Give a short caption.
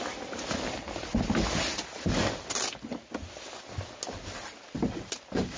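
Footsteps on loose rock and stones, a series of uneven crunching steps.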